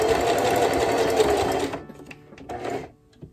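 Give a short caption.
Electric sewing machine stitching through fabric.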